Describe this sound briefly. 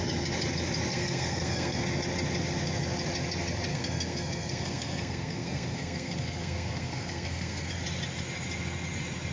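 Kubota crawler combine harvester running steadily as it cuts rice, its engine a continuous hum that grows gradually fainter.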